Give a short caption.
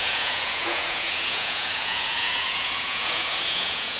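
Several electric radio-controlled off-road buggies racing on a dirt track: a steady hiss of motors and tyres, with motor whines rising and falling as the cars speed up and slow down.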